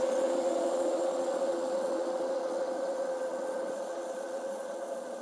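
Diesel engines of a river towboat running under way, a steady drone with one strong held tone over churning propeller wash, fading slowly as the boat moves away.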